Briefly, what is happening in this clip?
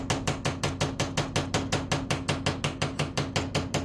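Rapid, even taps of a small hammer on a hand chisel, cutting an engraved design into a steel hammer head held in a vise.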